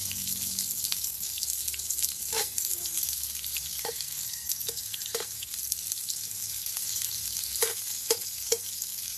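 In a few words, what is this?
frying food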